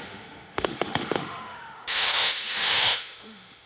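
Consumer fireworks going off. Sharp bangs come about a second in, trailed by several falling whistling tones, and then a loud hissing rush of launching or spraying effects runs for about a second before it dies down.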